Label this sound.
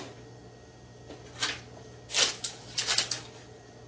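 packaging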